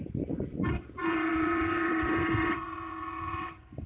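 A vehicle horn held in one steady blast of about two and a half seconds, loud at first and then dropping in loudness for its last second. Low noise from passing traffic comes before it.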